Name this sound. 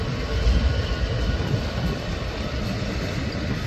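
passenger train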